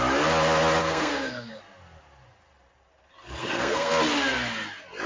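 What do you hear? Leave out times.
Air-cooled single-cylinder motorcycle engine being revved in three blips, the pitch climbing and falling each time.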